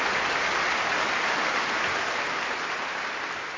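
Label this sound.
audience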